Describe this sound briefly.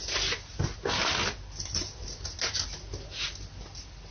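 Scattered rustles and light clicks of hands handling tomato seeds and small sowing containers.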